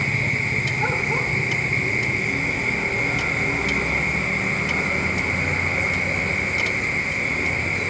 Soundscapes > Nature
Night Crickets in Alleyway – Nature Ambience
Night ambient recording from a narrow alley in Goa, India. Crickets create a steady, immersive natural soundscape. Calm, quiet, and perfect for nighttime scenes in rural or tropical settings.
ambience, field-recording